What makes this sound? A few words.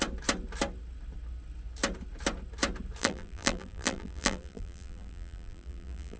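ratchet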